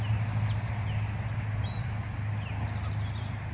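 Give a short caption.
Small birds chirping.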